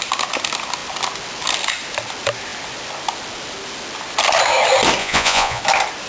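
Handling noise of a plastic Buzz Lightyear action figure and a plush toy on a fabric bedspread: scattered light clicks and rustles, then a louder burst of rustling with a thump about five seconds in, before the sound cuts off suddenly.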